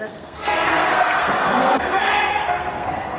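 Badminton rally sounds in an echoing sports hall: racket hits on the shuttlecock and players' footwork on the court. From about a second in there is a loud wash of spectators' voices and shouting.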